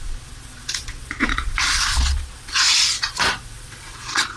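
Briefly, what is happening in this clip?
A page of a hardcover picture book turned by hand: a soft bump of handling.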